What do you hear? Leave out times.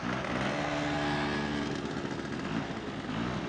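Honda scooter's small engine running and revved in several quick throttle blips that rise and fall in pitch.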